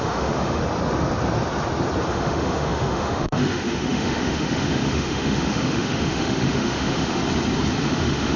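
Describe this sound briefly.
Water pouring from a concrete drain outfall into a shallow river: a steady rushing noise, strongest low down.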